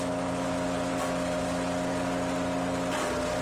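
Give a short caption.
Wood chipper running steadily.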